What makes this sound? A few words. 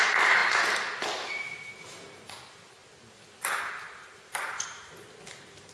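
applause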